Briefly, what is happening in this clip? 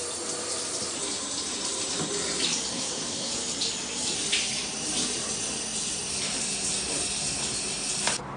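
Water tap running steadily as a cup is filled with water.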